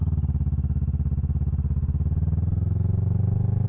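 Sport motorcycle engine running steadily under way, its pitch rising a little near the end.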